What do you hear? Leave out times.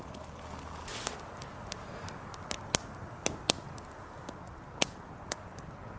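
Campfire crackling: irregular sharp pops and snaps from burning wood over a faint steady hiss.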